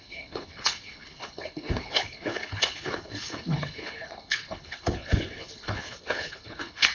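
A person eating rice and chicken curry with her hand: chewing and mouth smacks, with fingers squelching and mixing food on the plate, heard as a string of irregular soft clicks and a few low thumps.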